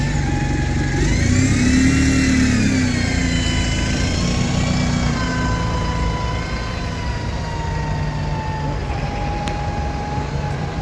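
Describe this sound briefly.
Single-deck diesel bus pulling away.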